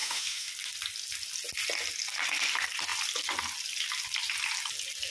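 Hot oil sizzling steadily with fine crackles around rava-coated, potato-stuffed capsicum slices shallow-frying in a pan.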